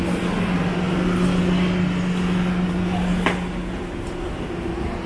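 City street ambience: traffic with a steady low engine hum that falls away about four seconds in, and a single sharp click shortly before.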